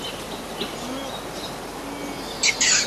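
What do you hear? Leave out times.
Outdoor ambience: a steady background hiss with scattered small bird chirps.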